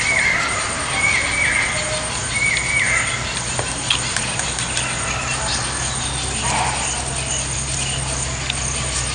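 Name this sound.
bird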